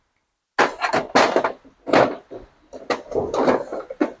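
Hand tools clattering and clinking as they are rummaged through in a toolbox drawer: an irregular run of knocks and rattles after about a second of quiet.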